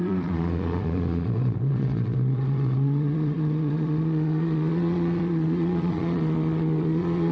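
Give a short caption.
1999 Polaris Trail snowmobile's two-stroke engine running under way at a fairly steady pitch.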